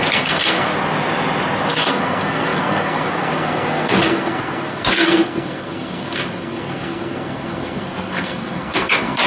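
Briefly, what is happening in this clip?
Oven door opened, a baking tin slid onto the metal wire rack, and the door closed: a string of sharp metal clunks and knocks.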